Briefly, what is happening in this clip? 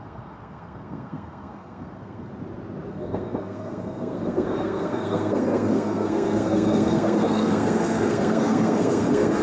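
Electric train passing close by on the track.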